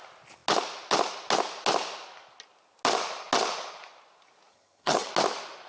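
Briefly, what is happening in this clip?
Rapid pistol fire from a SIG Sauer P226 during a practical-shooting course of fire: about a dozen sharp shots, mostly in quick pairs with short pauses between groups, each trailing off in an echo.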